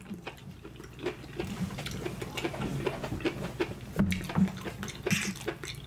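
Close-miked chewing and wet mouth sounds of a person eating, with irregular smacks and clicks. A sharper click comes about four seconds in.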